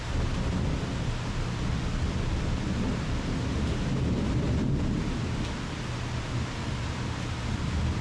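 Rolling thunder rumbling low under steady rain. It builds about half a second in, is loudest about four and a half seconds in, then eases, with a smaller swell near the end.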